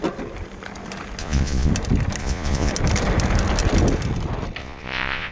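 Mountain bike rolling fast down a loose dirt and gravel trail: tyres crunching over the dirt and the bike rattling with frequent clicks over bumps, over a low rumble of wind on the microphone.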